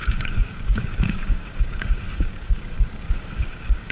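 Mountain bike riding fast down a rough dirt trail: a run of irregular low thuds and rattles as the wheels and frame bounce over bumps.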